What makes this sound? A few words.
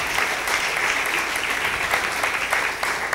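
audience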